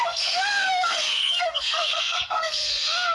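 Baby monkey screeching in repeated shrill bursts about half a second long, with high squeaky rising and falling calls between them.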